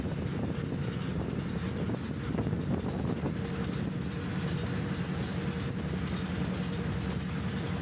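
Boat engine running at a steady speed, a constant low drone with a faint steady hum above it.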